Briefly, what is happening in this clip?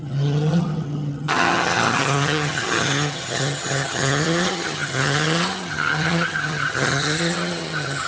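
Diesel Ram pickup doing donuts.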